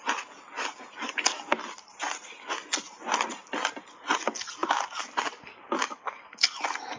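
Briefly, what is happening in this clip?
Matcha-powder-coated block ice being bitten and chewed close to the microphone.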